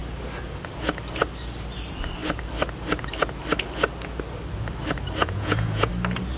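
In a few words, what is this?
handling noise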